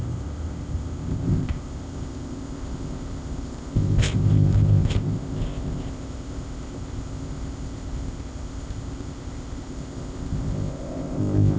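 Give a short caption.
Volkswagen Vento with a 1.2 TSI engine on the move: a steady low rumble of engine and road noise.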